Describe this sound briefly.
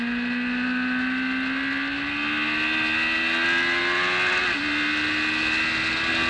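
BMW K1200S inline-four engine accelerating hard under the onboard camera, its pitch climbing steadily out of the corner.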